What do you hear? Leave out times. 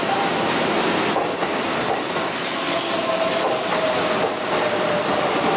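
Keihan 9000 series electric train running past, wheels clattering over the rails. In the later part, the whine of its VVVF inverter-driven motors comes through as several tones sliding slowly in pitch.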